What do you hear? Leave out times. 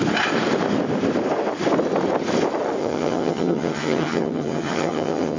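A Komatsu PC210 hydraulic excavator's diesel engine running steadily under load as it digs and loads soil, with a few sharp knocks along the way.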